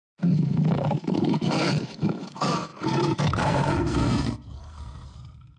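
A loud, rough roar lasting about four seconds, trailing off into a fading tail near the end.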